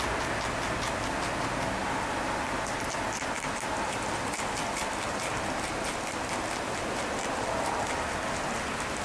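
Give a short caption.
Pet rabbit chewing carrot tops.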